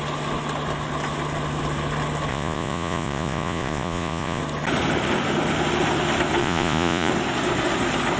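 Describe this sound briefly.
Shibaura tractor's engine running steadily under load while its rotary levee-building attachment churns and throws wet paddy mud.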